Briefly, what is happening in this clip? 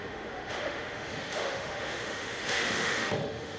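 Ice hockey play heard at the goal: skate blades scraping and spraying on the ice in several sharp rushes.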